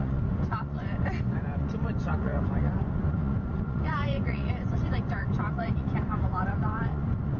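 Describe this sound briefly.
Steady low road and engine rumble inside a moving car's cabin, with a man's and a woman's voices laughing and calling out over it at intervals.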